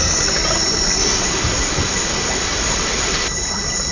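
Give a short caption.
Soft, steady background hiss of ambience, with faint steady high tones running through it.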